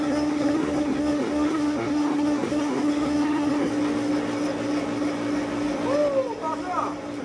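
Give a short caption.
Cotton candy machine running: its spinning head motor hums steadily at one pitch while floss is spun out.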